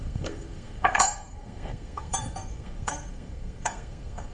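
Metallic clicks and clinks of a lathe chuck being tightened with its chuck key onto a brass rod: one louder ringing clink about a second in, then a run of lighter clicks.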